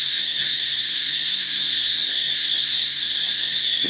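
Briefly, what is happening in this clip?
Chorus of insects making a continuous, steady high-pitched drone.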